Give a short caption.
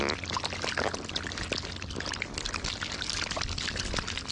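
Many catfish writhing and flopping together in shallow mud and water: a dense, continuous wet crackling and splashing.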